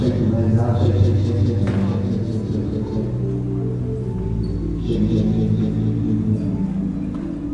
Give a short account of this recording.
The Denver Art Museum was hosting a yoga class in the large main room of the North Building